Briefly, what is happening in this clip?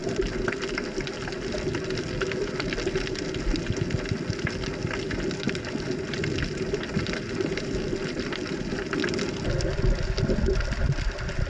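A steady rushing hiss.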